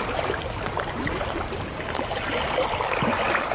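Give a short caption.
Small waves lapping and washing over rocks along a rocky shoreline: steady splashing and trickling water that swells and ebbs.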